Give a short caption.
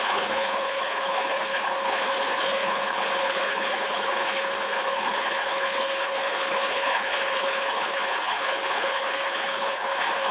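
Corded heat gun running continuously, a steady airflow rush with a constant motor hum. It is blowing hot air on a lump of PLA to soften it.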